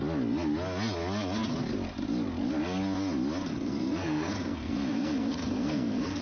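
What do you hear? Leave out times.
KTM dirt bike engine running at a low, steady pace.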